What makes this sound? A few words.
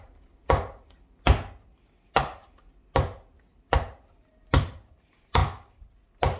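dough slapping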